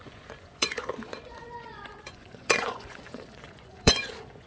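A metal spatula stirring a vegetable curry in a metal wok. It scrapes and knocks against the pan three times, sharply.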